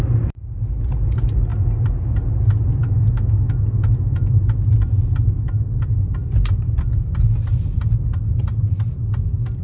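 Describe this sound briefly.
Interior sound of a 1994 Mercedes-Benz W124 E320 with its M104 straight-six under way: a steady low rumble of engine and road.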